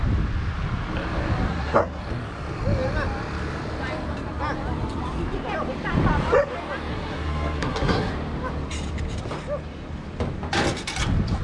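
Street ambience at an open-air roadside food stall: background voices and passing traffic under a steady low rumble, with a dog barking a few times.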